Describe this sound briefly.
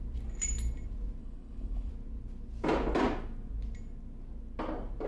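Metal pieces being handled, giving several separate clinks and knocks.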